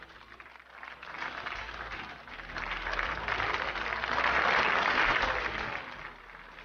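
Audience applause that builds steadily, peaks about four and a half seconds in, then dies down.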